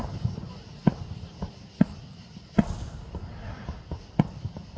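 Aerial firework shells bursting: a string of sharp bangs, roughly one a second, with fainter pops and crackle between them.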